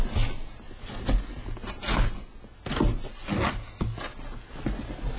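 A large cardboard box being handled and turned over on a desk: a string of thumps and scuffs of cardboard against the desktop, the loudest about one and a half and two and a half seconds in.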